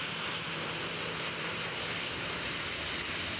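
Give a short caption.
Airbus A380 jet engines running loud during the landing rollout just after touchdown.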